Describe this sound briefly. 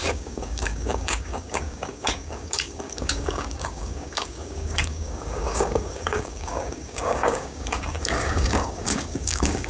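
Close-miked chewing of rice and spicy mutton curry eaten by hand, with many sharp, wet mouth clicks and smacks at an irregular pace.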